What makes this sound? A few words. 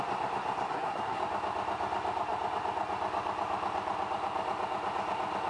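motorcycle engine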